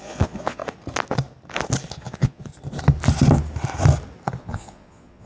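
Handling noise from a tablet close to its microphone: irregular taps, knocks and rubbing, loudest in a cluster around the middle.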